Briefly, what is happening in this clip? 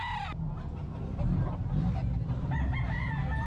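Gamecock roosters crowing.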